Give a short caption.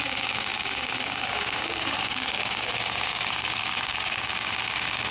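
A JOOKE CNC template sewing machine stitching quilting lines through a down-jacket sleeve panel at speed: a rapid, even chatter of needle strokes over a low steady hum.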